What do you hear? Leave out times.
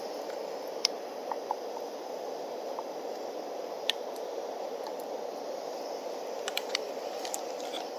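A portable gas camping stove burner runs with a steady low rush under a small pan.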